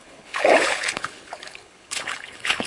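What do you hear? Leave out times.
Rubber boots wading through shallow creek water: several separate splashing, sloshing steps.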